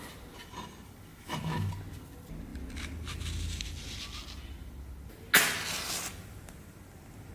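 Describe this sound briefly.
Hand filing of a beech-wood dagger handle.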